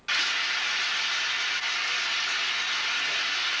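A loud, steady rushing hiss with no pitch to it, starting abruptly about a quarter second in and cutting off just before the end.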